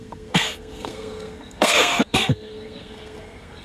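Monkeys giving short, harsh, cough-like calls: one about half a second in, then two close together around two seconds in.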